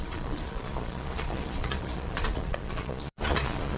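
Steady low rumble of a moving vehicle with scattered clicks and knocks. It cuts out abruptly for a split second about three seconds in, then carries on.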